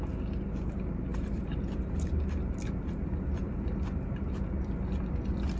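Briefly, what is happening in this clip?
A person chewing a mouthful of lettuce salad close to the microphone, with many small wet mouth clicks. A steady low hum runs underneath.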